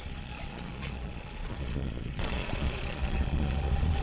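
Outboard motor running steadily while the boat trolls, with wind and sea noise over it that grows louder about halfway through.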